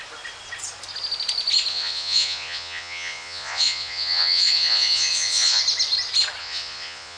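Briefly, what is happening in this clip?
Wild birds singing and chirping, many short overlapping calls and trills.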